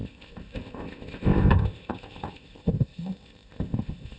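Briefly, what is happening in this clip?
Muffled underwater water noise: a low, uneven rushing and sloshing with several sharp knocks scattered through it, heard through an underwater camera housing at a shark cage.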